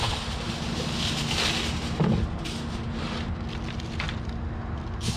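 Aluminium foil being pulled from its box and crinkled as it is wrapped around a foil pan, in irregular crackly rustles with a louder crunch about two seconds in. A steady low rumble runs underneath.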